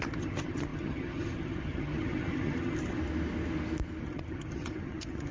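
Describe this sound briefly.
Irizar ie tram electric bus standing at a stop, giving a steady low hum, with scattered short sharp clicks.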